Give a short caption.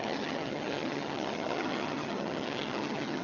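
Intermodal freight train of trailers on flatcars passing close by: steady, loud steel-wheel-on-rail running noise from the rolling cars.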